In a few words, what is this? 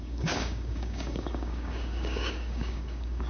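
dog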